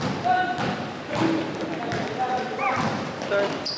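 Basketball being dribbled and bouncing on the court floor in a large gym, with players' short shouts and calls over the thumps.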